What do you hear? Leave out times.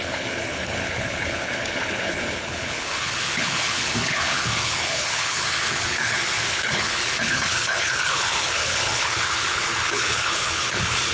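Chicken curry frying in a pan, sizzling steadily while it is stirred.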